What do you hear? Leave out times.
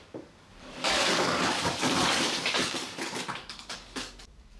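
Two long bursts of dense crackling and crunching, like brittle material being crushed and snapping under weight.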